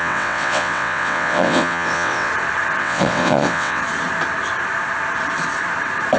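A few soft knocks and taps as a steel knife is handled and touched down on a wooden workbench, the loudest about three seconds in, over a faint steady background hum.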